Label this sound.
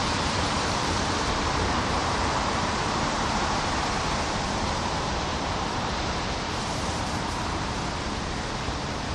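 rain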